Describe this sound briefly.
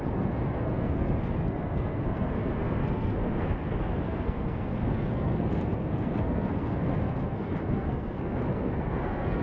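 Wind buffeting the microphone: a loud, steady, rumbling rush.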